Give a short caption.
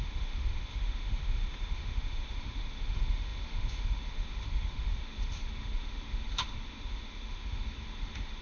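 Steady low background rumble and hum throughout.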